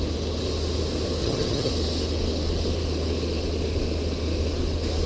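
Steady rushing roar of water pouring down a dam face and churning the tailwater, an even noise with a deep rumble underneath.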